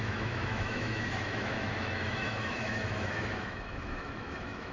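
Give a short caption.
Double-stack container cars and piggyback trailer cars of an intermodal freight train rolling slowly past.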